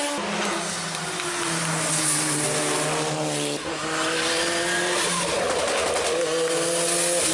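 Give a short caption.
Hillclimb race car engines, one car after another, revving hard through a hairpin. The engine pitch climbs as each car accelerates and drops as it lifts off, over and over.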